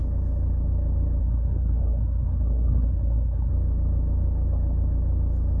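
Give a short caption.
Opel Insignia 2.0 (140 PS) engine idling with a steady low rumble, running on fresh GM Dexos 2 oil after an engine flush.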